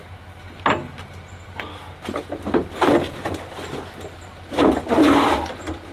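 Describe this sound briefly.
Irregular clinks, knocks and scrapes of a hand wrench and loose metal parts being handled in a backhoe's steel cab, over a faint steady low hum.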